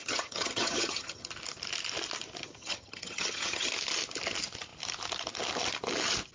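Gift wrapping paper being crumpled and torn by hand, a run of irregular crinkling rustles with a sharper crackle just after the start and another near the end.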